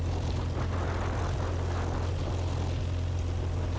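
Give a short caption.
Single-engine light aircraft's piston engine and propeller running at low power on the ground: a steady low drone.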